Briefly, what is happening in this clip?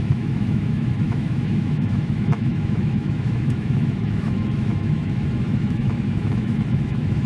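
Steady low cabin rumble inside a Boeing 777-300ER airliner in flight on approach, the mix of engine and airflow noise heard through the fuselage.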